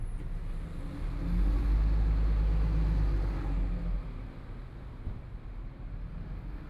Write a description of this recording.
Start small roadway, Then came the main road, Walking across the different streets, Traffic Sound, Motorcycle sound, Binaural recordings, ( Proposal to turn up the volume ), Zoom H4n+ Soundman OKM II